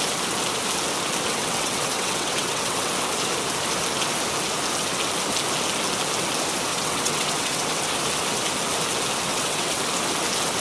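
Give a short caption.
Steady heavy rain.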